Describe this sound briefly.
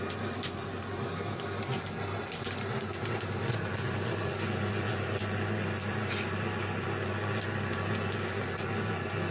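Wood fire burning, with frequent irregular crackles and pops over a steady low rumble.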